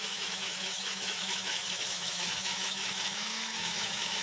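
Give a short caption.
Corded angle grinder with a new DeWalt grinding disc running steadily, grinding rust off a wrought iron railing. Its motor whine sags in pitch now and then as the disc is pressed into the metal.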